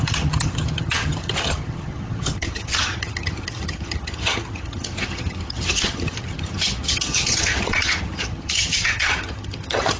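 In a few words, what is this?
cordless drill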